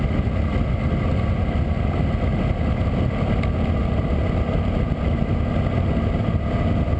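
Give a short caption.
Harley-Davidson V-twin motorcycle running steadily at road speed, heard through a GoPro's microphone with wind rushing over it.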